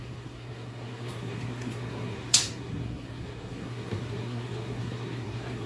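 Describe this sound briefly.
Aluminum bait-mold halves clicking against each other as the mold is opened and handled.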